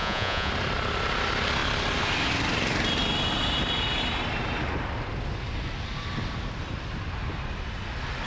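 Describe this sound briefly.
Busy town-street traffic heard from a moving vehicle: a steady low road rumble throughout.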